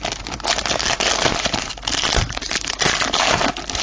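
Foil trading-card pack wrapper crinkling, a dense run of small sharp crackles as it is handled and pulled open.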